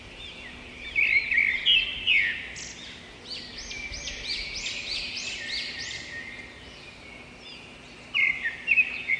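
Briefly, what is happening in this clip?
Small birds chirping.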